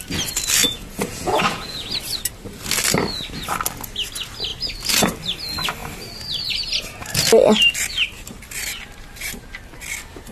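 Crisp cuts of a bundle of long beans being sliced on a bonti's curved blade, a stroke every second or two. Chickens clucking and chicks cheeping with short high chirps in between.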